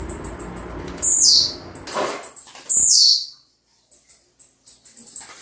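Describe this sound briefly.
Young blue-black grassquit (tiziu) in brown plumage calling.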